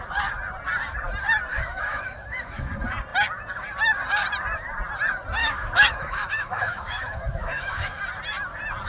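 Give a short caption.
A large flock of snow geese calling: a dense chorus of many overlapping short, high honks that never lets up.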